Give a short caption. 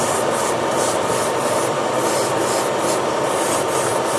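Steady whirr of a small spray booth's extraction fan with a faint constant hum, and an airbrush spraying red paint onto a small diecast car body in many short, irregular hissing bursts.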